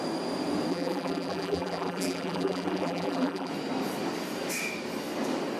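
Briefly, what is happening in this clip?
London Underground 1995 Stock train pulling out of the platform.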